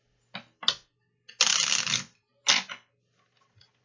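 A deck of reading cards being shuffled by hand: two short snaps, then a longer riffling rustle about one and a half seconds in, and one more snap near three seconds.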